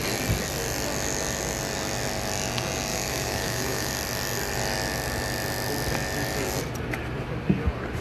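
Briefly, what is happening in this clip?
Electric hair clippers buzzing steadily as they cut the sides of a head for a skin fade.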